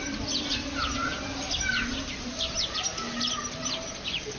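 Small birds chirping: a dense, continuous run of short chirps that each drop sharply in pitch, over a faint low murmur.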